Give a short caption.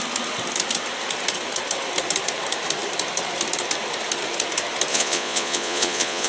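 LGB G-scale model train rolling past: a steady running rumble with a quick, uneven run of sharp clicks as the wheels cross rail joints.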